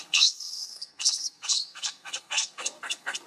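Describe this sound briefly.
Infant macaque crying.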